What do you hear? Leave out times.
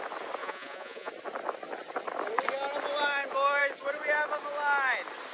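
Strong wind and choppy lake waves breaking against shoreline boulders: a loud, rushing noise that surges and eases with the gusts throughout.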